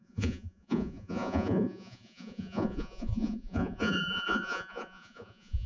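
A metal string height gauge knocking, clicking and scraping against the wooden key bed of a grand piano as it is set up under a treble string, with a brief high ringing tone a little past halfway and a low thud near the end.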